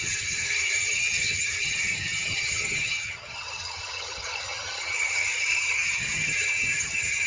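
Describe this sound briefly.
Handheld angle grinder with an abrasive cut-off disc cutting through 304 stainless steel rods.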